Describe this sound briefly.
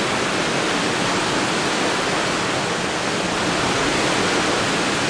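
Steady rush of the sea and wind, with now and then a brief low buffet of wind on the microphone and a faint steady hum underneath.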